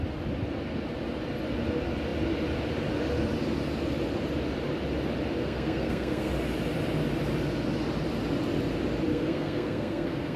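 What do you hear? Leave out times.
Avanti West Coast Class 390 Pendolino electric train running slowly into the platform and drawing to a stand, a steady rumble.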